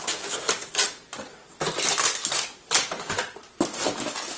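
Cardboard packaging being pulled and lifted out of a box: irregular rustling, scraping and sharp clicks of card against card, in bursts with a couple of brief pauses.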